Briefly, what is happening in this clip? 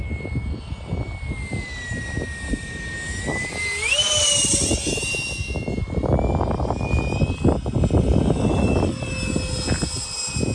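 70 mm electric ducted fan of a model Saab 37 Viggen jet flying overhead: a high whine that steps up and down with the throttle.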